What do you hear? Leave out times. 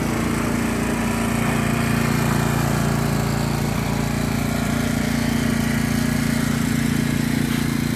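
Small gasoline engine running steadily at a construction pour, powering a malacate (motorised winch hoist) for lifting concrete.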